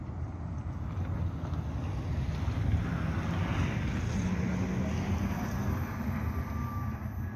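Articulated city bus driving past close by, its running and tyre noise growing louder as it comes alongside about two and a half seconds in, then easing off. Wind buffets the microphone throughout.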